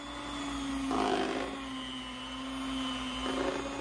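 Electric hand mixer running steadily, its beaters churning chunky cooked potatoes, with two louder noisy spells about a second in and past three seconds. The motor's pitch dips near the end as it bogs under the load.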